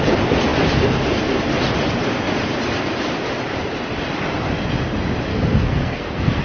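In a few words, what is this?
freight train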